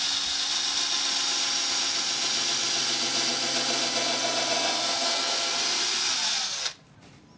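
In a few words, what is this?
drill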